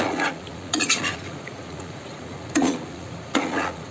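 Steel spoon stirring thick chicken curry in a metal cooking pot, scraping and knocking against the pot about five times as the masala is sautéed.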